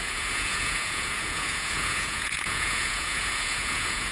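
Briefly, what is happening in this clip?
Water rushing steadily along the hulls of a Hobie catamaran under sail, with gusts of wind buffeting the microphone. Now and then there is a short sharp slap.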